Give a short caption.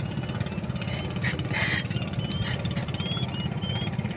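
A steady low engine-like drone.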